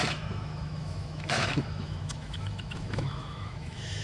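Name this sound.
pigeon wings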